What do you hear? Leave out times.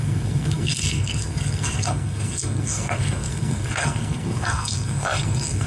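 Thick batter of flour and coconut milk being stirred in a bowl.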